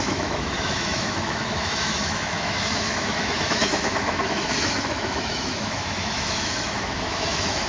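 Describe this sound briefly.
Florida East Coast Railway double-stack intermodal freight cars rolling past: a steady rumble of steel wheels on rail, with wheels clicking over rail joints in a regular clickety-clack.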